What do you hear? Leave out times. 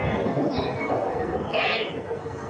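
Birds chirping in short, slightly falling calls, scattered through a steady hum of outdoor street noise.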